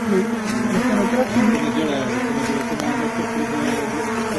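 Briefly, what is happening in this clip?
Small quadcopter drone hovering low, its propellers buzzing with a whine that keeps wavering up and down in pitch as the motors adjust.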